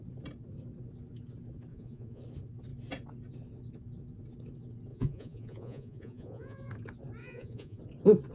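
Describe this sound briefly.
A person eating a KFC meal close to the microphone: quiet chewing and small clicks.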